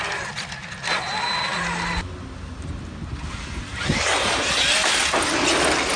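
Traxxas X-Maxx 8S brushless electric RC monster truck driving on a dirt track: motor and gear whine rising and falling with the throttle, with two sharp knocks about four and five seconds in.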